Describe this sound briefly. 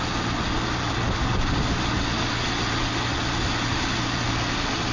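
Volkswagen Taigo small SUV driving: a steady engine hum over tyre and road noise.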